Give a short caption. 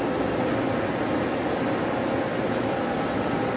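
Steady machinery noise in a pump room: an even rushing sound with a low hum and faint steady tones, unchanging throughout.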